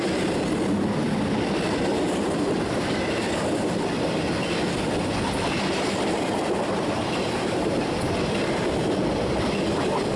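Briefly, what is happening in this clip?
Intermodal freight cars, trailer flatcars and double-stack container well cars, rolling past close by. Their steel wheels on the rails make a steady, loud rumble with scattered clicks and clacks.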